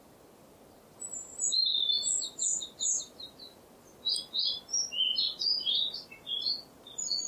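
A songbird singing: a run of quick, high chirps and short trills that starts about a second in and stops shortly before the end, over a faint steady hiss.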